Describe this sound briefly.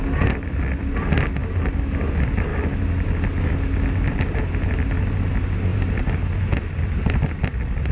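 Polaris RZR XP 1000 side-by-side's parallel-twin engine running steadily under way, its pitch rising and falling with the throttle now and then. Frequent short knocks and rattles from the vehicle going over rough ground.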